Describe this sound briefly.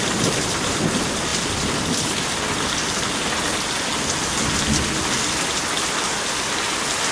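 Heavy rain falling steadily, with thunder.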